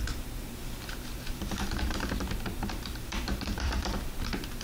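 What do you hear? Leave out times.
Typing on a computer keyboard.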